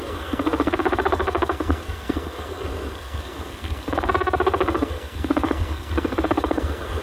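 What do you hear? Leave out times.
Rabbit purring, the sound of a very content rabbit.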